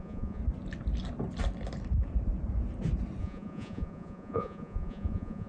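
Silicone spatula stirring dry flour, oats and coconut into melted butter and syrup in a glass bowl: soft, crunchy scrapes and squishes, with one short clink against the glass about three-quarters of the way through.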